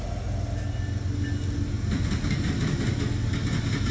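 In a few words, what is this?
train horn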